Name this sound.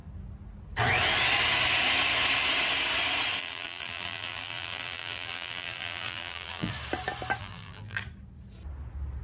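circular saw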